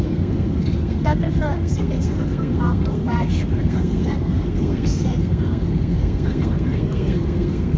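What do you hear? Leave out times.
Steady low rumble of airliner cabin noise, engines and airflow as heard from a passenger seat, with faint voices in the background.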